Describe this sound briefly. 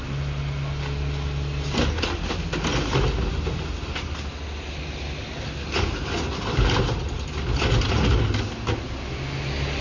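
Rear-loader garbage truck engine idling steadily, with scattered knocks and bangs as wheeled trash carts are tipped into the hopper and their lids clap.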